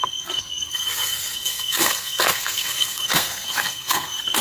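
Several sharp cracks and knocks, about one a second, as bamboo stems are handled and broken at ground level, over a steady high-pitched insect drone.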